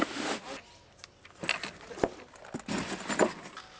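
Packing and handling noise: rustling with a run of short knocks and clicks, loudest about three seconds in, as a small portable power station is lowered into a pull-out drawer.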